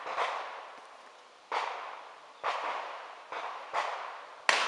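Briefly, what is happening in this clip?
Gunshots on an outdoor range, about eight sharp reports at irregular intervals, each trailing off in an echo.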